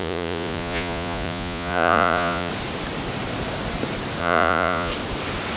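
A person's slow breathing, heard as three soft breaths at an even pace, about two and a half seconds apart.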